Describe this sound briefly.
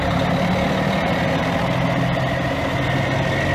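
Caterpillar 3306 inline-six turbo diesel of a Peterbilt 379 semi truck running.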